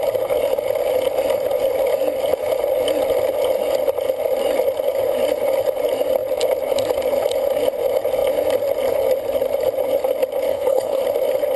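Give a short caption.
Steady rushing wind noise on the microphone of a camera riding along on a cyclocross bike.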